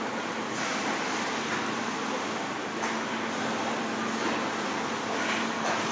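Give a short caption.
Steady din of factory machinery: a constant hum under a wash of noise, with a few short sharper sounds standing out now and then.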